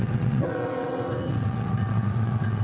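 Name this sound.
freight train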